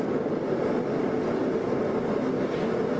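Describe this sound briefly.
Gas forge burner running with a steady, loud rushing noise and a low hum, heating a blade for hardening. A few faint metallic clicks sound over it.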